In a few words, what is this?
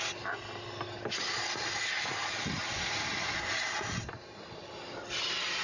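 air blow gun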